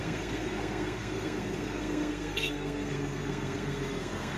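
Sightseeing land train's engine running and its road noise, heard from on board the carriage, steady throughout, with one short high squeak about two and a half seconds in.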